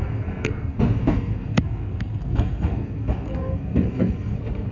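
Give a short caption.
Iyotetsu 3000 series electric train running along the track, heard from inside the front car: a steady low hum of the moving train.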